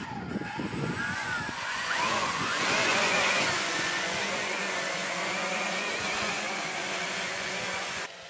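High-pitched motor-and-propeller whine of several quadcopters in flight, their pitches wavering, rising and falling with throttle, over a steady hiss. It drops abruptly to a quieter level near the end.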